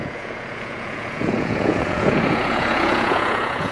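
A heavy vehicle passing close by, a rushing noise that swells to its loudest about three seconds in and then eases off.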